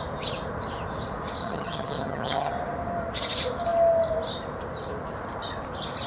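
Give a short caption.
Small birds chirping in a stream of short, high calls, busiest in a couple of bursts, over an even background hush of open country. Now and then a lower, downward-gliding call sounds from farther off.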